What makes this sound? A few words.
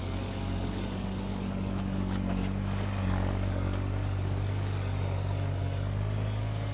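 ATV engine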